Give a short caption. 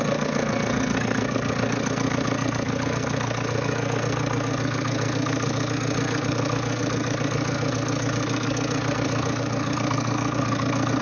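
Tractor engine idling steadily with an even knocking pulse.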